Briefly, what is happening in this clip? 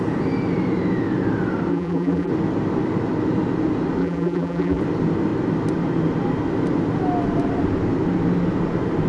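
Interior running sound of a Maihama Resort Line Series 10 (Type-X) monorail car with Hitachi IGBT-VVVF traction: a steady low rumble of the train running along the guideway.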